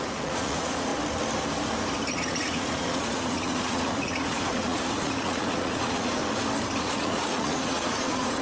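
Overhead electric rotary cutter cutting into a turned wooden spindle on a lathe: a steady motor hum under a constant cutting noise.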